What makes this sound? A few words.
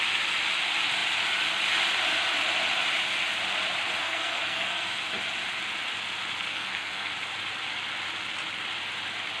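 frying pan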